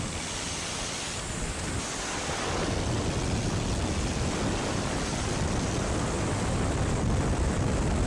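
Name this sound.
wind noise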